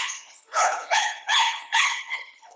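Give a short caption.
Several dogs barking and yipping.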